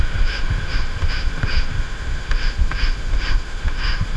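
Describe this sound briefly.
Steady low rumble.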